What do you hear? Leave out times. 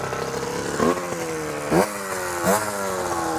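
Honda CR125 two-stroke motocross bike approaching and getting louder, its throttle blipped in sharp revs that rise and fall.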